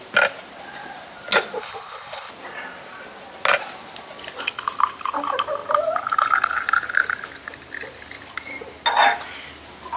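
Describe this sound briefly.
Light clinks of a metal spoon and glassware.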